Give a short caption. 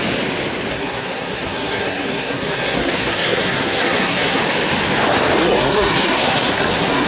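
Sea waves breaking and washing against a rocky shore, rising and falling in slow surges.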